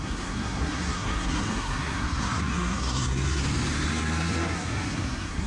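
Street traffic on a city avenue, a steady rumble of cars. One engine swells louder as it passes close, about two and a half seconds in, then fades.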